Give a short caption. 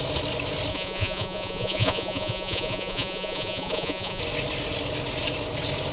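Kitchen tap running steadily into a stainless steel sink as hands wash raw chicken under the stream.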